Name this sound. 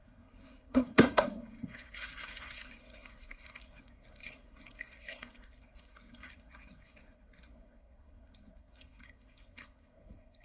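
water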